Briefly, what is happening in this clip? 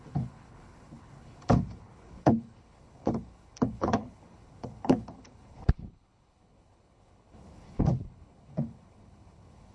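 Steller's jay pecking at and handling peanuts in the shell on a hollow plastic recycling-bin lid: about a dozen sharp knocks at irregular intervals, some in quick pairs.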